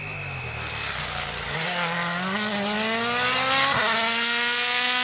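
A rally car's turbocharged four-cylinder engine accelerating hard, its note rising steadily in pitch and getting louder as the car approaches. A sharp crack comes about four seconds in, after which the engine holds a high, steady note.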